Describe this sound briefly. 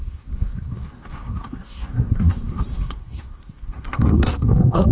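Sheep jostling and feeding at a trough of meal, with wind and handling rumble on a phone microphone.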